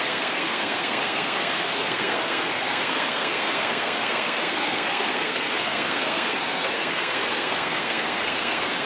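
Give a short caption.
Waterfall rushing: a steady, unbroken hiss of falling water splashing onto rocks.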